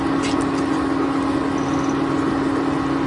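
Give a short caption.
Steady hum of an induction cooktop running under a pan, with a few faint scrapes of a wooden spatula stirring thick masala in a non-stick pan.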